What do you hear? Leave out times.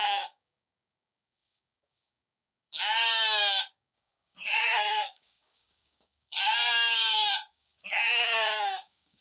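Sheep bleating.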